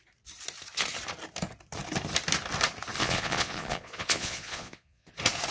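Paper instruction sheets and a flat cardboard insert rustling and crinkling as they are handled and slid about in polystyrene packaging, in uneven spells with two short pauses, one just after the start and one about four and a half seconds in.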